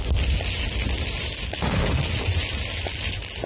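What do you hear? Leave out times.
Traditional festive cannons (meriam) firing in the distance.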